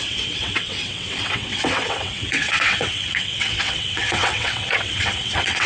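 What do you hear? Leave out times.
Scattered clicks and taps of utensils against a dish as a salad is dressed with olive oil and tossed.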